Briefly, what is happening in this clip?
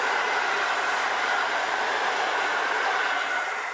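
EP07 electric locomotive hauling Intercity passenger coaches past at speed: loud rolling noise of wheels on rails with a steady whine.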